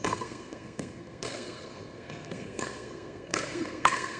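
Pickleball rally: paddles striking the plastic ball, and the ball bouncing on the hardwood court, make a string of about seven sharp pops, each with a short ring. The last two, near the end, are the loudest.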